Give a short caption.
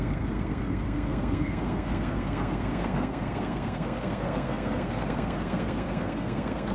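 Combine running with its 2014 New Holland grain header engaged: a loud, steady mechanical clatter from the header's drives, reel and auger turning.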